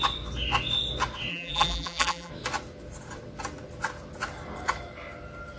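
Light, quiet clicks, about two a second, as a detachable antenna is turned by hand onto the threaded connector on the back of a D-Link DWR-920 4G modem-router. A few short, high tones sound in the first two seconds.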